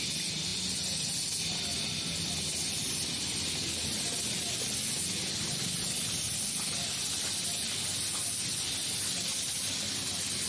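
Steady outdoor hiss with a low hum underneath, even throughout.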